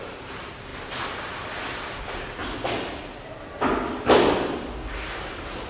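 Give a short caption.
Room sound in a tiled restroom, with scattered short knocks and rustles.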